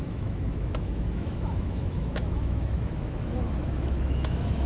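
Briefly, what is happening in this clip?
Machete chopping into young green coconuts: a handful of sharp single strikes at uneven intervals, over a steady low rumble of road traffic.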